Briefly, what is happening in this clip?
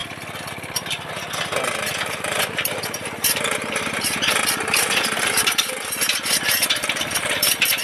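Honda GX80 80 cc single-cylinder four-stroke engine on a belt-drive single-wheel hand tractor, running steadily just after being pull-started.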